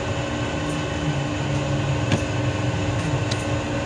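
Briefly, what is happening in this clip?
A metal blade scraping and tapping on an ECU's circuit board and pin connector, with sharp metallic clicks and clinks.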